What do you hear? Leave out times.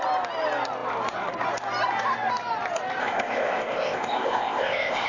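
Trackside crowd cheering and shouting for runners finishing a 1600 m race, many voices overlapping without a break.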